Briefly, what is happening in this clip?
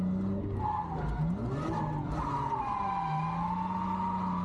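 A drift car sliding: its tyres squeal in long wavering tones while the engine's revs rise and fall.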